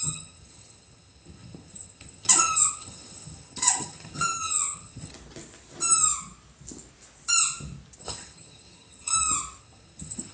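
Orange rubber squeaky bone toy squeaking as a dachshund bites down on it: about seven short squeaks, each falling in pitch, one to two seconds apart.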